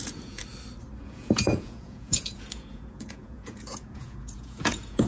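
Scattered light metallic clicks and clinks of small screws and a precision screwdriver being handled against the open drive's metal casing, with a few taps about one and a half seconds in and a louder cluster near the end.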